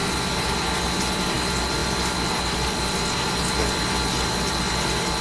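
Steady background hum and hiss, like a running fan or appliance, with a faint constant high-pitched whine; no distinct event stands out.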